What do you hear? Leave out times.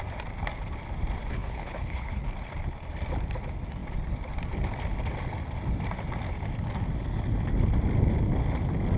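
Wind buffeting the microphone of a camera moving along a country road.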